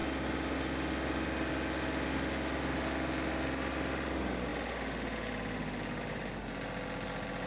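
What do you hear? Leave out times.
Tractor engine running steadily under load while a strap pulls a notched silver maple over.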